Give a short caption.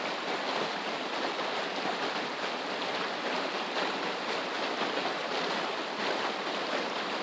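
Small waterfall in a mountain river pouring over boulders into a pool: a steady, even rush of water.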